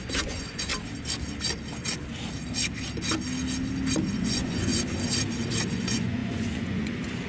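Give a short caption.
Long bar jabbed and worked up and down in a fence-post hole of Quikrete and gravel, grinding and scraping against the stones and the post as the concrete is wetted and settled.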